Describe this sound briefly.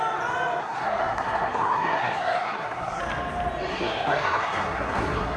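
A basketball being dribbled on a hardwood court, with voices carrying through the arena around it.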